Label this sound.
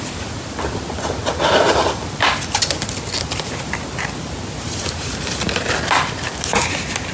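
trading cards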